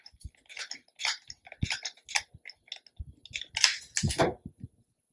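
Close handling noise: scratchy rustling of jute rope being pressed and worked around a plastic bottle, with crinkles of the plastic and a few light knocks on the table, loudest about four and a half seconds in.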